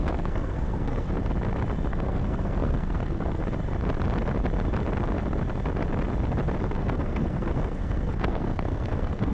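Steady, loud rush of wind buffeting the microphone from a moving vehicle, with the vehicle's road noise underneath.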